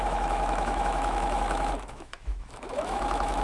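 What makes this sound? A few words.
sewing machine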